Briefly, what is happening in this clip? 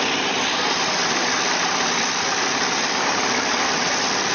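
Old engines running steadily, with a crowd's voices in the background.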